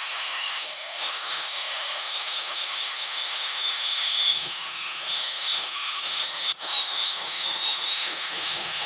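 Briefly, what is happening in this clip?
Electric angle grinder running against a steel sword blank, grinding the blade's edge down to its marked outline in several abruptly joined stretches with a steady motor whine.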